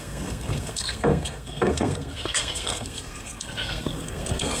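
A goat bleating in a few short calls in the first half.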